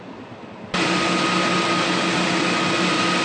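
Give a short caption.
Steady drone of engine-driven fire equipment running at a fire scene, a constant hum with a steady high whine.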